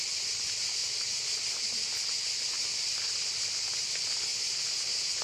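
Cicadas singing in a continuous chorus: a steady, high-pitched buzz that never breaks.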